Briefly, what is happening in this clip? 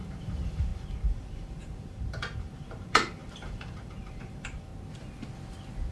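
Light clicks and taps of an LED ring light being fitted onto the underside of a stereo microscope head, over a faint steady hum.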